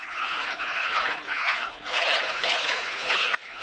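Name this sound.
robot motor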